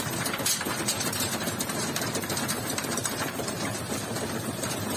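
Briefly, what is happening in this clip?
Zanussi front-loading washing machine running with its drum spinning fast: a loud, steady mechanical whir.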